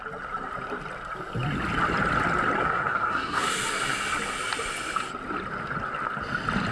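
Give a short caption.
Scuba breathing through a regulator underwater.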